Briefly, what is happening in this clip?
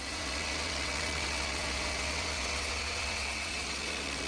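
FLEX machine polisher with a foam pad running steadily against a car's paintwork, polishing it during paint correction.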